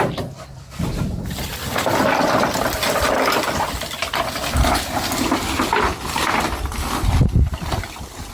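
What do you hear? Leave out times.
Dry coconut shell pieces clattering and rattling onto a wooden deck as they are tipped from a sack. This goes on as a dense crackle of scraping shells while they are raked and spread out by hand to dry.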